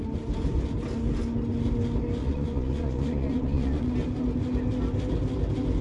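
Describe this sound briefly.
Prototype FVV CSM articulated tram running along the track, heard from inside.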